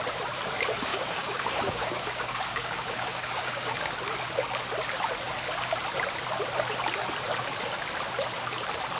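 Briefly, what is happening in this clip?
Small shallow woodland brook running over rocks: a steady, even babble and rush of water.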